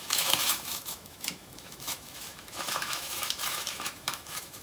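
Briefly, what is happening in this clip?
Baking parchment paper crinkling and rustling as it is peeled away from a granola bar and folded in a baking dish, in about four spells with short pauses between.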